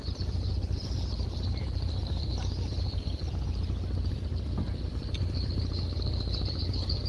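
Boat engine running steadily: a continuous low rumble with a steady high hiss above it.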